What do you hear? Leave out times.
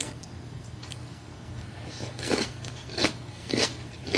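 Close-miked mouth sounds of a person eating a saucy seafood boil: chewing and wet lip smacks.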